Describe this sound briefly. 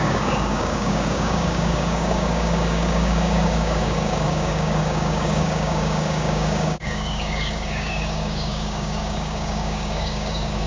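Steady low hum of road vehicles idling while they wait at the lowered level-crossing barriers, with a few sharp clicks.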